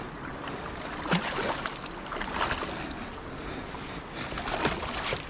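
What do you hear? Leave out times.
Wind buffeting the microphone over a steady rush of noise, with sharp clicks and knocks scattered throughout and water splashing as a small hooked fish is brought in to the rocks.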